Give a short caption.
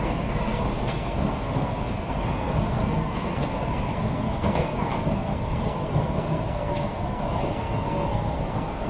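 Kawasaki–CRRC Qingdao Sifang C151A metro train running between stations, heard from inside the carriage: a steady rumble of wheels on rail, with occasional sharp clicks.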